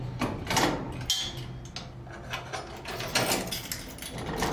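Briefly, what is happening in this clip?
Latch pin, chain and galvanised steel bracket of an Edwards trailer's folding livestock deck being handled.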